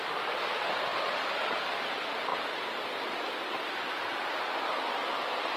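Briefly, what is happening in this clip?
Steady rushing of flowing water, like a stream in the gorge below the trail, with two faint ticks, most likely footsteps on the path.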